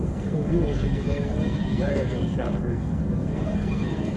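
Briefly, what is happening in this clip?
Spinning reel being cranked steadily.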